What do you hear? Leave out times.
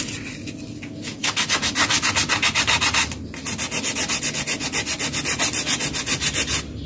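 Fine sandpaper rubbed by hand against a small metal part of a Honda CB150R electric starter motor, in quick back-and-forth scraping strokes.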